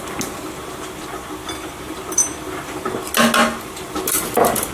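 Metal melon-baller scoop knocking and clinking against a plate and plastic cutting board while quince cores and seeds are scraped out: a few light taps early, then a cluster of louder knocks past the middle.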